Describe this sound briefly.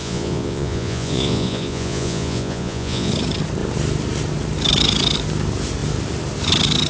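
Black-and-white domestic cat purring steadily while being stroked, quiet and close up.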